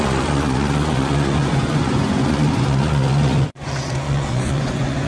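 Refrigerated delivery truck running, a steady low diesel hum. It drops out for a split second about two-thirds of the way through.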